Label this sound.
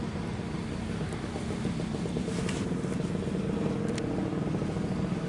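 motorcycle engine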